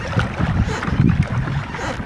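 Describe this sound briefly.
Water sloshing against a kayak's hull as it moves, with wind buffeting the microphone and a few low thumps.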